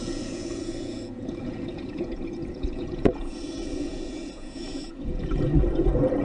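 Scuba regulator breathing underwater: a hissing inhalation about every four seconds, followed by a rumbling burst of exhaled bubbles. A single sharp click about halfway through.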